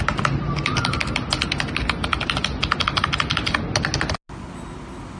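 Keys of a MOFii Biscuit wireless numeric keypad with round keycaps being pressed in quick succession, several clicks a second. The tapping cuts off abruptly about four seconds in.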